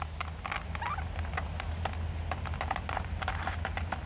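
Turkeys pecking feed from a terracotta bowl: irregular sharp clicks and taps, several a second, over a steady low hum.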